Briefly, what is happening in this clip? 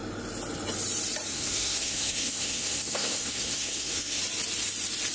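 Bone-in club steak searing in a smoking-hot ridged grill pan.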